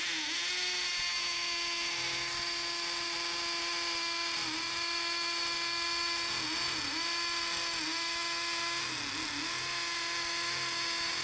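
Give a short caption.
Angle grinder with a concrete cutting disc cutting into a concrete-block wall.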